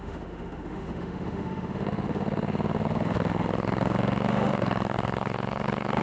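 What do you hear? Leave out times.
2021 Honda Africa Twin DCT's 1100 cc parallel-twin engine on its stock exhaust, running at low revs.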